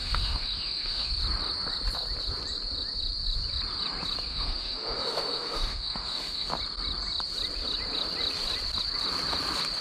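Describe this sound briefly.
Crickets or similar insects trilling steadily at a high pitch.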